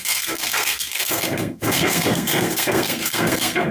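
Utility knife blade slicing and scraping along the edge of sandpaper glued to a nylon sanding drum, trimming off the excess: a rapid, irregular run of dry rasping scratches with a brief pause near the middle.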